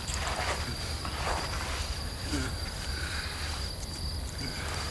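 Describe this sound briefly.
Crickets chirping in one steady high trill over a low steady hum: a night-time ambience.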